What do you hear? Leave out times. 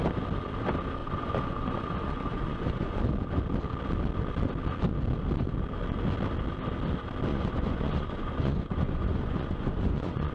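Motorcycle at highway speed: heavy, steady wind rush on the rider-mounted microphone over the engine's even drone, with a steady high whine running through it.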